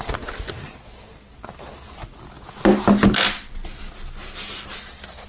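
Hands handling Sony WH-1000XM4 headphones in their fabric-covered hard-shell carrying case: soft rubbing and rustling, with a short cluster of loud clicks and knocks about two and a half seconds in.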